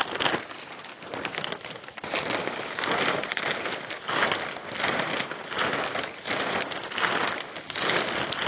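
A large sheet of 6 mil polyethylene plastic rustling and crinkling as it is pulled and spread out, in repeated surges of crackly noise.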